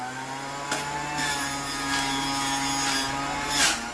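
Electric vertical juicer running steadily while a green apple is pressed down its feed chute with the pusher and ground up. There is a short click about a second in and a louder burst near the end.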